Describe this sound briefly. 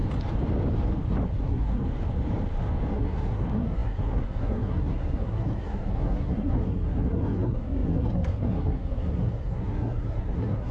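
Steady wind noise buffeting the microphone while riding at bicycle-racing speed, with a few light clicks.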